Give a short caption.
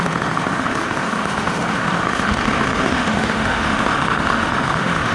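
Manyi computerized pattern sewing machine running steadily, its needle stitching rapidly while the clamp frame carries the work through a straight-stitch pattern.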